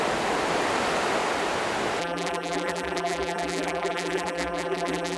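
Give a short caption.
Small wind-driven waves breaking and washing up a sandy beach in a steady hiss of surf.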